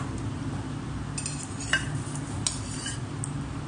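A metal utensil clinking and scraping against a ceramic plate and glass dish as set jelly is cut and pushed off: a few light, separate clicks over a steady low background hum.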